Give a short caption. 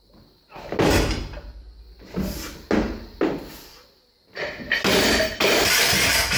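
Heavy barbell jerk from the stands.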